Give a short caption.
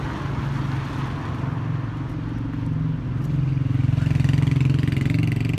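A motorcycle passing on a wet, slushy street.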